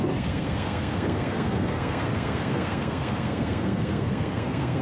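Wind buffeting the microphone over the steady rush of choppy sea water swirling past bridge piers.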